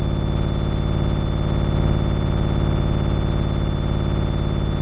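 Steady low electrical hum with a few thin, constant high tones, unchanging throughout and without any sound from the scene itself. This is the background noise of a transfer of silent-era archival film.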